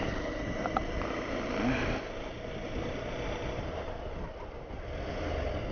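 A motorcycle engine running steadily as the bike is ridden along, with a continuous low rumble throughout.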